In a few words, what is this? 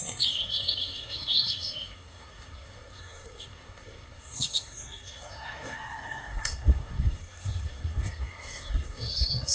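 drill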